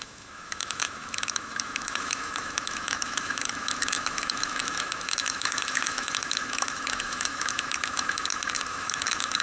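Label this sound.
rain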